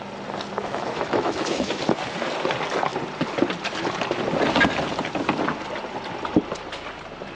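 Ford Bronco driving slowly over a rough trail: a dense, irregular clatter of small crunches and knocks from the tyres working over the ground.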